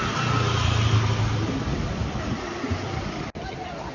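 A car passing on the street, its low engine hum and tyre noise swelling over the first two seconds within steady street noise. The sound drops suddenly a little after three and a half seconds in.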